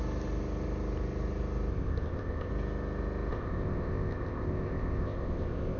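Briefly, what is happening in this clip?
Steady electric hum and rumble inside a Lisbon tram, one even drone that holds the same level and pitch throughout.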